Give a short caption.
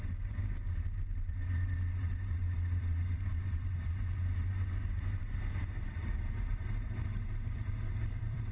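Motorcycle engine running steadily on the move, its pitch stepping up and down several times as the throttle and gears change, over a steady rush of wind and road noise.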